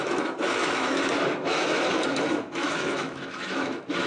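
Die-cast toy cars rolling and rattling across a red metal tool-cart tray, a continuous whirring rattle in several runs with short breaks between pushes.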